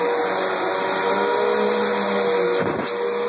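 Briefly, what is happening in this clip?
Vacuum cleaner running steadily, a constant motor drone.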